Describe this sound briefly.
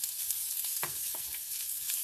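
Garlic, green onion and shrimp sizzling in a frying pan while being stirred, with a wooden spatula knocking and scraping against the pan now and then.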